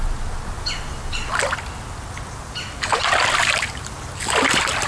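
A hooked largemouth-size bass of about two pounds splashing and thrashing at the water's surface as it is reeled in, in two bursts, about three seconds in and again near the end.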